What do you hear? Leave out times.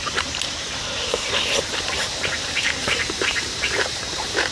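A person chewing and smacking while eating a stir-fry of chicken liver, heart and morning glory with chopsticks: irregular wet mouth clicks and smacks throughout, over a steady high hiss of outdoor background.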